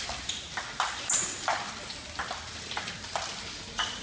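Table tennis rally: the celluloid ball clicking back and forth off the rackets and the table, a steady run of sharp knocks about three a second.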